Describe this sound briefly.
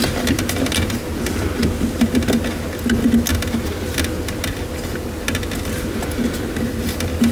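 Scattered small clicks and rustles of hands fitting plastic electrical connector plugs back onto the brake pedal switches under a car's dashboard, over a faint steady hum.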